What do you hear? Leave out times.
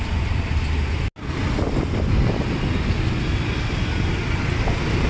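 Steady wind rush on the microphone and road traffic noise from a moving two-wheeler riding through city traffic.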